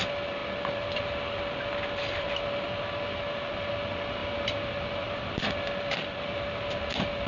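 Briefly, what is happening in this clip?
Stick (arc) welding on steel.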